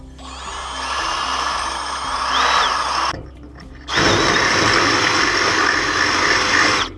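Electric drill drilling into a metal light-fixture part, running in two bursts of about three seconds each with a short pause between.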